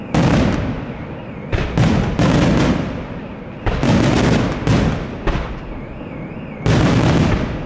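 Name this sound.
fireworks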